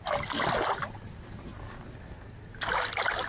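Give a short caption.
Water splashing as a hooked pollack is taken by hand at the boat's side.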